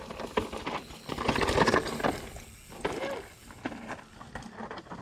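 Footsteps crunching and scuffing on dry, rocky dirt, with irregular clatter and rustling that is densest and loudest about one and a half seconds in.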